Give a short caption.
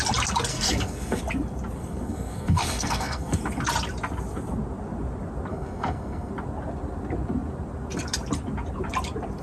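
Water lapping and sloshing against a bass boat's hull, with a few light knocks scattered through.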